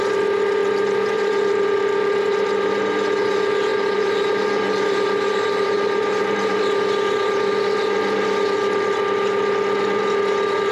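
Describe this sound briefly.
Geared lathe running under load, its gear whine steady over the hiss of a carbide-insert roughing tool cutting a steel shaft under flood coolant.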